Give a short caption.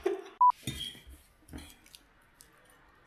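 Eating and tasting: light clinks of cutlery on dishes and chewing.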